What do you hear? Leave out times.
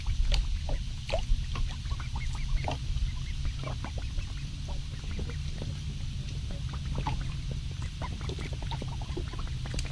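Mallard ducks feeding among rocks in shallow water, giving short soft calls and small splashing and dabbling sounds, a scatter of brief clicks over a steady low background rumble.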